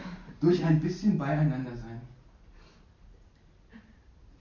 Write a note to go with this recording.
A seventh time have we come together to gather all our wicked letters becoming texts. It turns out, DER KANAL is becoming more and more an orphanage of unread poems. Presented are two extracts from the six hour lecture held in decembre. The first text is entitled ::Glücklich werden::